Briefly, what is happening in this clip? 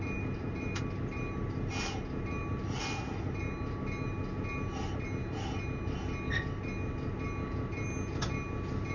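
Diesel locomotive running steadily, heard from inside the cab as the train rolls slowly, with a deep rumble throughout. A few sharp clicks and several short hissing bursts break in.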